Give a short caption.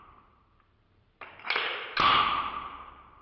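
The action of an Umarex Single Action Army CO2 airsoft revolver being worked by hand.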